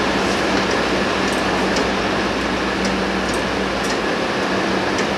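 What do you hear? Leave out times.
3D-printed plastic pendulum clock ticking, its escapement giving regular faint clicks over a steady hiss and hum.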